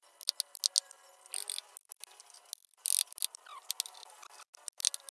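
Hand tools cutting and scraping wood: irregular sharp clicks and taps with a few short scraping strokes, the marks of hand carving.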